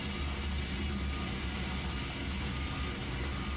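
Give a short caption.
Dishwasher running.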